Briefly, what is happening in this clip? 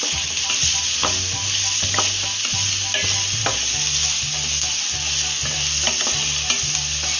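Brinjal pieces and spices frying in oil in a stainless steel pot, sizzling steadily while a wooden spatula stirs and scrapes against the metal, with frequent clicks.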